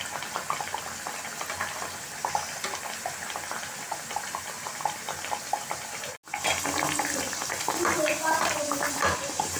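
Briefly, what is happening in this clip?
Aloo kachori deep-frying in hot oil in a kadai on a lowered flame: a faint, steady sizzle with scattered crackles, and a few light clicks of the spatula or pan.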